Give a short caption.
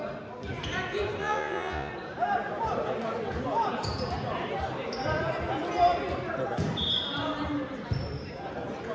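Volleyballs being hit and bouncing on a hardwood gym floor: scattered thuds that echo in the large hall, mixed with players' shouts and chatter.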